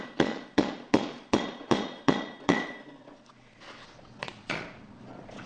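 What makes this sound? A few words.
hammer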